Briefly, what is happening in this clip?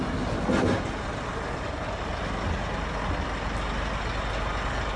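Diesel engine of a Scania delivery truck running steadily at idle, a low even rumble.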